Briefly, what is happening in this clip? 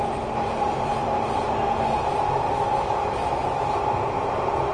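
Kawasaki Heavy Industries C151 metro train's GTO-VVVF traction motors whining as the train accelerates.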